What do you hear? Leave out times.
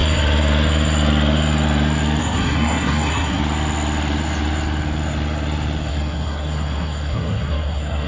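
Kubota L5018 tractor's diesel engine running steadily under load as it drives a rotary tiller through dry, hard soil.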